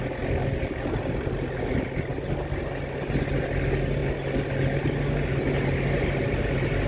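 Engine of the vehicle being ridden, running steadily at a low cruising pace, with a low hum under a constant rushing noise.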